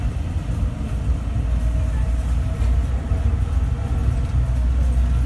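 Bombardier Innovia APM 100 light-rail car running along its guideway, heard from inside the car: a steady low rumble from its rubber tyres and drive, growing slightly louder in the second half.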